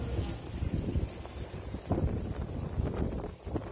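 Wind buffeting the microphone in an uneven low rumble, with a few brief knocks.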